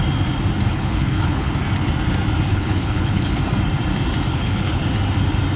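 Cabin noise of a Boeing 777-300ER on its landing approach, heard from a window seat beside its GE90 engine: a steady low rumble of engine and airflow.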